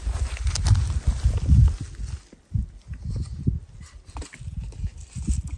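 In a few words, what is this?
footsteps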